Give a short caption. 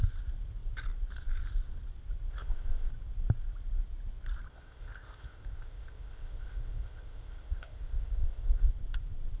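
Kayak paddling on a shallow creek: the paddle dipping and splashing, with scattered sharp clicks and knocks. A steady low rumble on the bow-mounted camera runs underneath.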